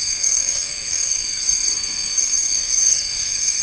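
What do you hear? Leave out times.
Night insect chorus, a steady high-pitched trilling.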